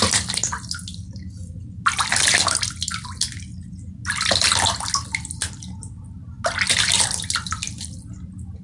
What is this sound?
Disappointed at the lack of water splashing sounds so here is one. It was created using a plastic tub and scooping handfuls of water and dropping them to create a large splash - drip effect
water, splashing, splash, drip